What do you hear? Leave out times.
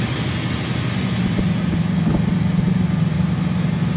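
Caterpillar C13 ACERT six-cylinder diesel of a NABI 40-SFW transit bus running steadily.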